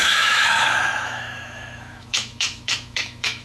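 A long breathy exhale that fades out over about two seconds, then about six sharp clicks in an even rhythm, three or four a second, like finger snapping.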